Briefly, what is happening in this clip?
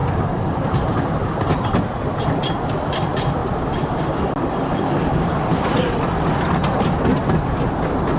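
Small park railway train running along its track: a steady rumble of wheels on rails, with irregular clicks and clacks over the rail joints.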